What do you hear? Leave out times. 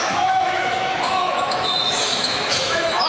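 Indoor basketball game in a large, echoing gym: players and spectators calling out and talking over one another, with a basketball bouncing on the hardwood and short high squeaks now and then.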